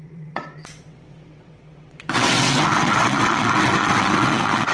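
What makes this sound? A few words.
blender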